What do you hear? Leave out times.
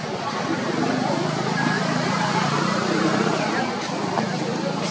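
Indistinct voices over a steady outdoor background noise.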